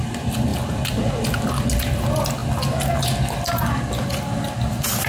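Close-up mouth sounds of someone eating chicken and rice: chewing with many small wet clicks and smacks over a low steady hum, and a sharper click near the end.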